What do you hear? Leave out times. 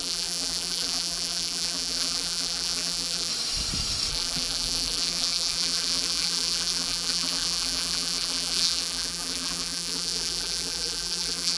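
Lego Technic Cargo Plane's battery-powered electric motor spinning the propellers: a steady high whirring hiss.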